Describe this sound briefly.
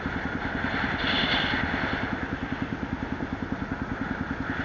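Motorcycle engine running while riding.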